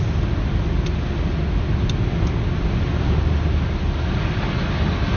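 A car driving along a highway, heard from inside the cabin: a steady low rumble of engine and tyre noise.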